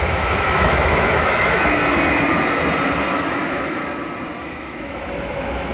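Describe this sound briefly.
Tram rolling along street rails: a low rumble with a faint motor whine.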